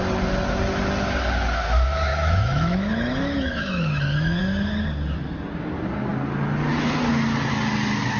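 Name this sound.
car engine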